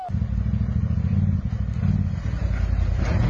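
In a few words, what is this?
UTV engine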